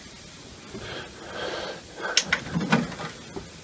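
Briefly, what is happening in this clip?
Built-in DVD drive of a Sylvania CRT TV/DVD combo ejecting a disc it has rejected after a disc error.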